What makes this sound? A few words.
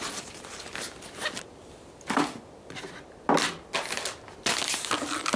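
knocks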